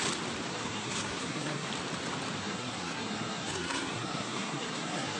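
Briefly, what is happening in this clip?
Steady rushing noise of a fast-flowing river, mixed with wind blowing on the microphone.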